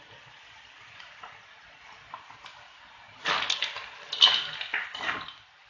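Snail shells clattering and scraping against a metal wok as a wooden spatula stirs them, in a loud burst of about two seconds starting a little past halfway. Before it there is a faint sizzling hiss of the stir-fry.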